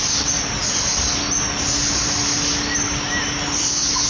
Shuishang Ln., Puli Township - In the bamboo forest edge
Birds singing, In the bamboo forest edge, Sound streams, Insects sounds
Zoom H2n MS+XY
Nantou County, Taiwan, 28 April 2016, ~09:00